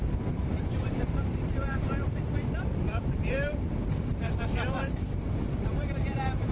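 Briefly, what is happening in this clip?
Steady loud drone of a small jump plane's engine and propeller heard inside the cabin in flight, with indistinct voices talking underneath it.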